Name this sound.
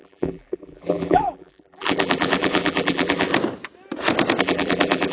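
machine gun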